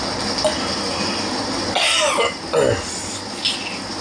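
A man coughs twice in quick succession, each cough trailing off in a short falling vocal sound. Light plastic crinkles can be heard around the coughs.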